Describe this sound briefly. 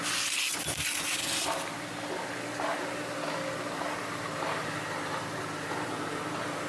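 Steady background machine hum.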